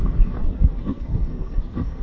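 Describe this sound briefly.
Bicycle riding over a rough gravel towpath: tyre rumble with frequent knocks and rattles from the bike over bumps.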